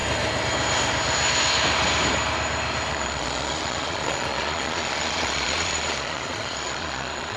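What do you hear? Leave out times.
KiwiRail DFB class diesel locomotives and their train running past at close range: a low engine drone under a high whine.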